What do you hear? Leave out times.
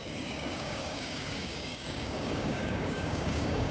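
Freight train of autorack cars rolling past close by: a steady rumble of steel wheels on rail with a thin, high wheel squeal over it.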